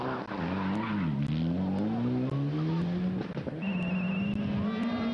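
Mitsubishi Lancer Evolution rally car accelerating hard past the corner with one upshift about a second in, its tyres sliding on loose gravel. From about three and a half seconds in another rally car's engine holds a steadier note as it approaches.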